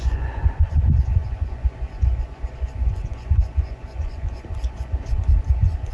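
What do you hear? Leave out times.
Coloured pencil shading on paper: soft, irregular scratching strokes of the pencil lead rubbing back and forth.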